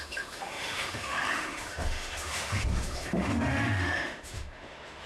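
Water running from the tap into an enamel bath, testing a waste pipe connection underneath that has just been tightened against a leak. A low thump comes about two and a half seconds in, and the running water stops near the end.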